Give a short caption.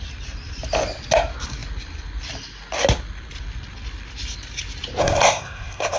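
Plastic toy pieces being handled: four sharp clicks or knocks.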